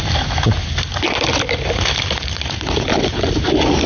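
Dry leaf litter and twigs crackling and rustling as hands and a knife dig through the forest floor to pick mushrooms, a dense run of sharp crackles.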